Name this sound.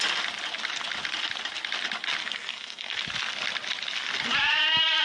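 goat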